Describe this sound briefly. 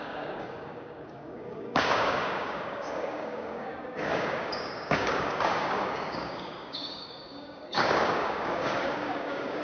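Paddleball rally.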